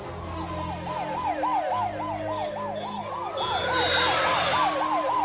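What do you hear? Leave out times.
Emergency-vehicle sirens.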